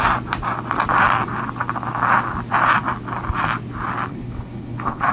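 Hands handling and turning over a small carbon-fibre quadcopter frame fitted with ESCs, motors and twisted wires: a faint, irregular run of light scrapes, rubs and clicks.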